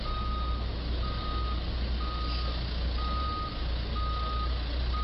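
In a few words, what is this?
reversing alarm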